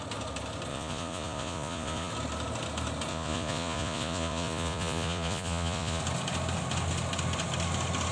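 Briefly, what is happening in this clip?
Tractor-powered wheat thresher running steadily: the tractor engine's low, even hum under the noisy rush of the threshing machine as wheat sheaves are fed in.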